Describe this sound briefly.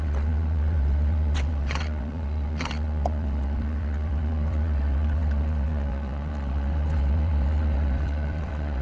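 Low, steady rumble of the vehicle carrying the camera as it moves slowly over a rough dirt street, with a few sharp clicks and rattles.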